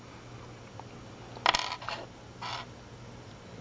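A sharp click about one and a half seconds in, then a brief scrape about a second later, as a small wire-lead resistor is picked up and handled. A steady low hum runs underneath.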